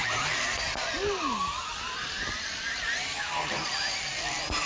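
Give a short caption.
WLtoys V353 Galaxy toy quadcopter in flight, its small electric motors whining with the pitch sliding up and down as the throttle changes.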